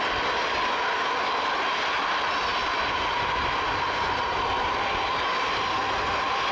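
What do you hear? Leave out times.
Antonov An-225 Mriya's six turbofan jet engines running at taxi power as the aircraft rolls toward the runway: a steady, unchanging whine with a low rumble beneath.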